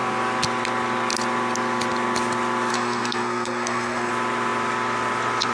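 Light, scattered clicks and ticks of fingers handling and tapping a smartphone, about fifteen in all, with a small cluster near the end, over a steady hum of several held tones.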